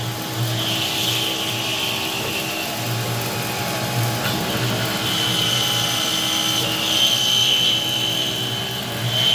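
Homemade CNC milling machine cutting with an end mill under flood coolant: the spindle runs steadily while the cutter chatters, with a high cutting tone that grows louder from about halfway through.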